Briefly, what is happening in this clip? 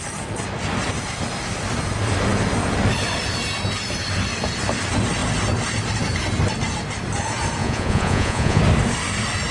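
Freight train of loaded refrigerated boxcars rolling steadily past, steel wheels clattering over the rails.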